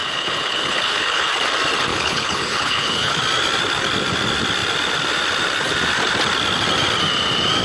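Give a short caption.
Absima AB1BL radio-controlled buggy's electric brushless motor and drivetrain whining, the pitch rising and falling with the throttle, over the rush of its tyres on asphalt.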